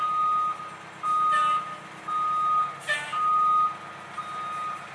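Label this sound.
backup alarm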